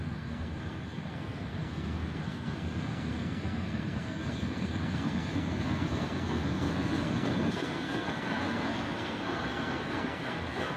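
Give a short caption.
A long freight train of autorack, covered hopper and tank cars rolling past.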